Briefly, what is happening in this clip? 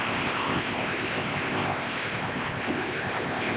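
Steady rush of the Cauvery river in flood, a wide, fast current of muddy water churning past.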